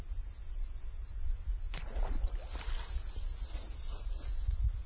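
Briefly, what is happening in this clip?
Insects chirring in a steady high-pitched drone, over a low rumble of wind on the microphone.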